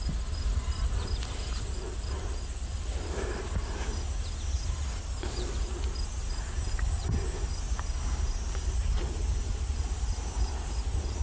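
Outdoor summer ambience: a faint, evenly pulsed high chirping of insects over a steady low rumble, with a few light clicks and one sharp knock about seven seconds in.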